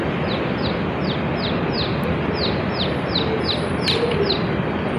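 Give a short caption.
A bird chirping repeatedly.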